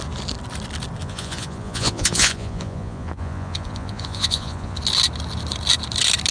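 Hexbug toy robot beetles clicking and scraping on dirt, with scattered light clicks, a few sharper ones about two and a half seconds in and again near the end, over a faint low steady hum.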